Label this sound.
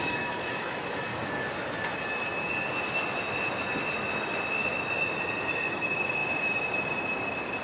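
train wheels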